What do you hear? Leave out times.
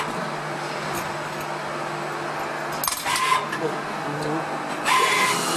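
CXK32-series CNC lathe machining a screwdriver bit.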